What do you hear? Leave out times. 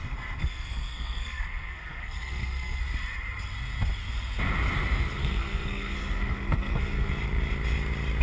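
Wind rush and road noise in an open-top convertible on the move, with a heavy low rumble.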